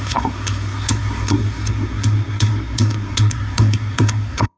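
Wooden pestle pounding a wet grilled brinjal and tomato chutney in a granite stone mortar: irregular knocks, about two to three a second, over a steady low hum. The sound cuts off abruptly near the end.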